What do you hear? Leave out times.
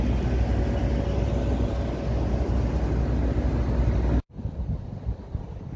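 Wind buffeting the microphone outdoors with a steady low rumble and hiss.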